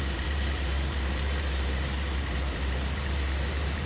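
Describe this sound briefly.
Large vertical bandsaw running and cutting a sheet-metal plate: a loud, steady motor hum under the hiss of the blade through the metal, with a faint high steady tone.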